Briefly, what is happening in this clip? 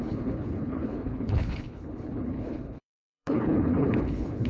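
Car cabin road noise while driving on a rough, patched and potholed road: a steady low rumble of tyres and engine, with a few sharp knocks and light rattles as the wheels hit bumps.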